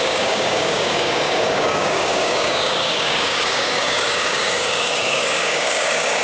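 O-gauge model trains running on three-rail track: a steady rolling rumble and whir of wheels and motors, with a faint whine that slides down in pitch midway.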